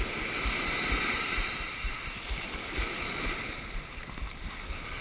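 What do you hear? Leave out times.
Small sea waves breaking and washing up the sand.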